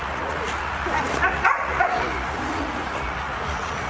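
Dogs yipping and whining in play while they tussle, in short arching calls, with one higher rising call about one and a half seconds in.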